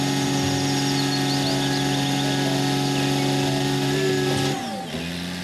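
Skip loader truck's engine and hydraulics running at raised revs while the lifting arms hoist a loaded skip container: a steady drone. About four seconds in, the pitch drops and it settles to a lower drone, then cuts off.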